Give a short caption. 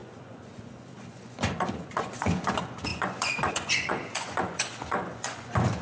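Table tennis rally.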